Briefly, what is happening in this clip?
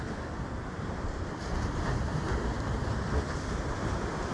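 Steady rush of ocean surf washing against concrete jetty blocks, with wind buffeting the microphone.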